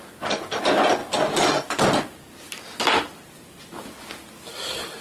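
Rummaging in a drawer for a bayonet: rustling, then two sharp knocks about one and a half and two and a half seconds in, the second louder, as the drawer is worked.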